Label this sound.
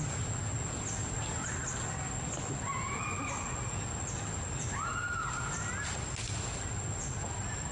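macaque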